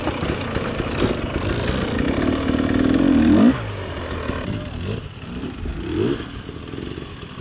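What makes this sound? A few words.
dirt bike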